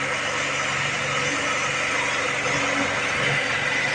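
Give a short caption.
Predator 212 single-cylinder four-stroke engine running steadily, driving the home-made long-tail propeller shaft that pushes a canoe, with water spray hissing off the shaft.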